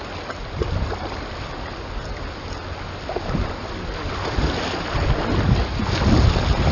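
Kayak paddle strokes splashing in fast-running creek water, with a few light knocks, and wind rumbling on the microphone; the water and wind noise grow louder over the last couple of seconds.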